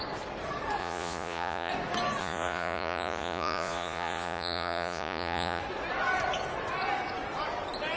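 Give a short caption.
Basketball game in an arena: a ball bouncing on the court under a steady crowd murmur.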